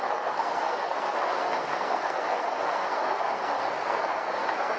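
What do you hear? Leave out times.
Steady rush of wind and rolling rumble from a Zenith CH 650 light aircraft moving along the runway after landing, picked up at its wingtip.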